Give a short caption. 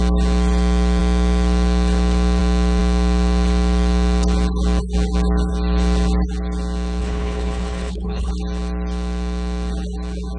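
Steady electrical mains hum with a stack of evenly spaced overtones.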